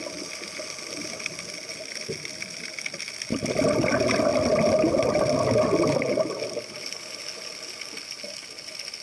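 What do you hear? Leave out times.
Scuba regulator exhaust.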